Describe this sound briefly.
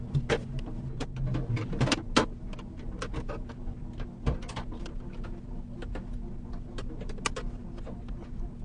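Irregular clicks, knocks and light clatter of plastic and sheet-metal parts being handled and pulled out of a desktop computer tower during disassembly, with a steady low hum underneath.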